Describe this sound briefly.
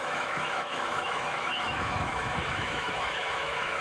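Small gas engine of a hydraulic log splitter running steadily.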